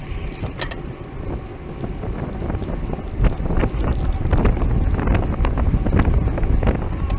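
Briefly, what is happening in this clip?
Wind buffeting the microphone of a bicycle-mounted camera while riding at speed, over a steady low road rumble. Many short sharp clicks and knocks run through it.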